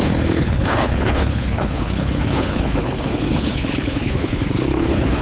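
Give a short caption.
Motocross bike engine running hard as the bike is ridden over a dirt track.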